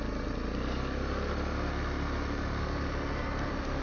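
Yamaha Kodiak 450 ATV's single-cylinder four-stroke engine running steadily under way in snow, pitch holding fairly even.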